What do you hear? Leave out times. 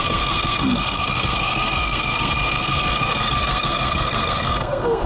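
Westinghouse iGen 4500 DF generator's electric starter cranking the engine with no fuel connected, turning it over to circulate the new oil. A click.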